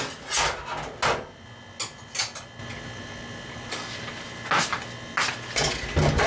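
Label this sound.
dishes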